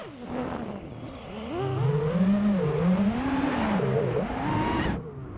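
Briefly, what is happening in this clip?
FPV freestyle quadcopter's brushless motors (Emax Eco 2207 1700 kV on 6S) whining, their pitch swooping up and down over and over as the throttle is punched and cut through flips and dives.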